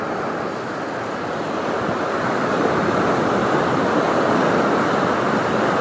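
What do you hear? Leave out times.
Pacific Ocean surf breaking and washing up a sandy beach.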